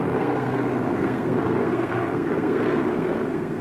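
Propeller engines of four-engine B-24 Liberator bombers in flight, a steady low drone with no change in pitch.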